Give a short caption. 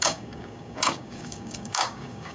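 Fingers poking and pressing thick slime in a plastic jar, making sharp, irregular pops and clicks.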